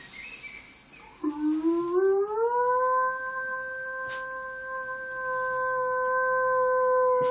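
A standard poodle howling: one long howl that starts about one and a half seconds in, rises in pitch, holds steady, then drops lower near the end and carries on.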